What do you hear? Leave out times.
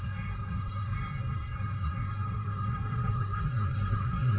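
Diesel-electric locomotive approaching, its engine drone growing steadily louder.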